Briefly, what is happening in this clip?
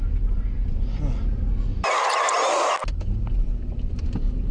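Car driving, heard from inside the cabin: a steady low engine and road rumble.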